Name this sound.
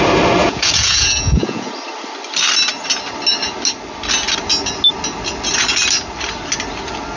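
machine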